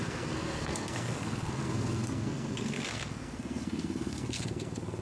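A steady, rapidly pulsing motor drone, the kind of small engine running at idle, with a few sharp metallic clicks and scrapes of tongs and skewers against a wooden chopping block, the longest about three seconds in.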